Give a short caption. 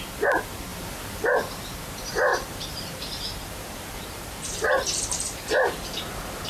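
A dog barking, about a dozen short barks: a quick run of three.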